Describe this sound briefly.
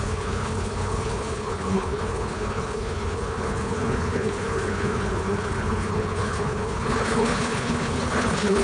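A honeybee swarm buzzing in a steady, continuous drone of many wingbeats as the bees are handled and walk into their new hive.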